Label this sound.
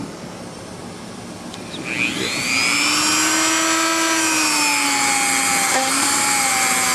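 rotary tool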